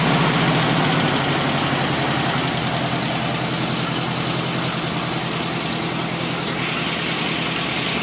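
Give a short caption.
Porsche 356 air-cooled flat-four engine with twin carburettors, idling steadily while it is being tuned.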